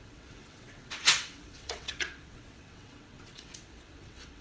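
Handling noise from dredging an egg-dipped eggplant slice in flour: a sharp knock about a second in, then a few light taps, over a low steady hum.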